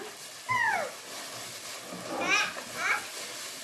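A toddler's high-pitched vocal sounds: one falling squeal about a second in, then a few short squeaky calls around two and a half and three seconds, with the faint crinkle of a plastic bag being handled underneath.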